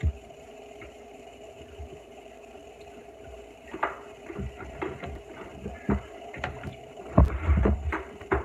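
Kitchen handling noises from food preparation: scattered clicks, scrapes and knocks from peeling sweet potatoes and handling a turkey in a foil roasting pan, over a steady faint hum. A cluster of louder low thumps comes about seven seconds in, and a sharp knock comes at the very end.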